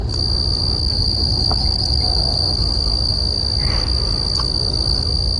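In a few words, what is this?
cricket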